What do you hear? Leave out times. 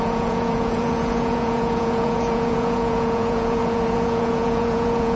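Heavy-lift crawler crane's diesel engine and hydraulics running steadily while it holds a 52-ton pipe rack module on its hook: a constant drone with a strong steady hum.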